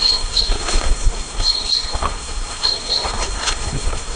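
A small songbird repeating short, high chirps in quick clusters of two or three, with a few sharp clicks and a low wind rumble underneath.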